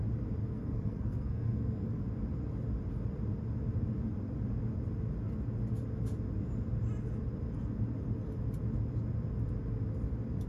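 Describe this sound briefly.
Steady rumbling drone heard inside an airliner cabin on the ground: the jet's engines at idle and the cabin air running, with a low, even hum and a few faint clicks.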